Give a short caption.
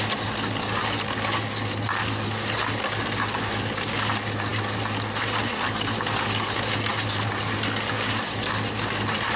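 Concrete mixer running steadily: a constant low motor hum under a continuous dense rattling clatter from the turning drum.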